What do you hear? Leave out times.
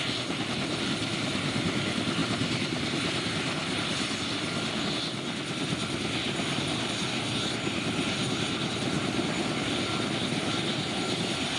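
Kamov Ka-32 helicopter running on the ground, its twin turboshaft engines and coaxial rotors turning steadily, with a thin high turbine whine over the rotor noise.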